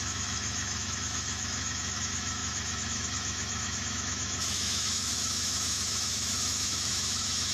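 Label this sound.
air compressor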